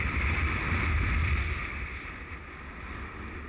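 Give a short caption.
Wind rushing over the microphone of a riser-mounted camera in paraglider flight, swelling and easing in gusts.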